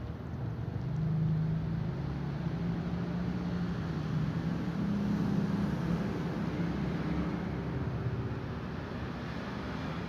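A steady low hum of an engine or motor over a background of noise, growing louder about a second in, its pitch drifting slightly upward.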